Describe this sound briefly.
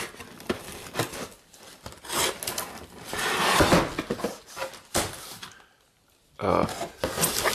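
Knife slitting packing tape on a cardboard box, with scraping, rubbing and rustling of the cardboard flaps as they are worked open.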